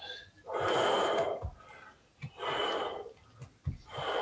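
A man breathing audibly: three long breaths, each about a second, spaced about a second and a half apart.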